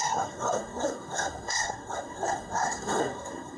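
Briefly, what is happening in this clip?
Three-week-old German Shepherd puppies whimpering.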